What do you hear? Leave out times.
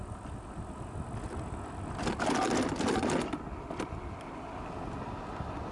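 Electric scooter pulling away.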